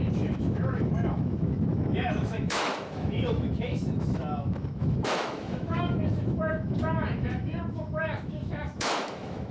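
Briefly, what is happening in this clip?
AR-15 rifle firing .223 rounds.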